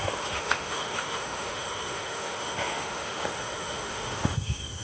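A steady high-pitched background drone, with a few faint clicks and rustles from hands twisting and taping wire joints in a water pump's plastic terminal box.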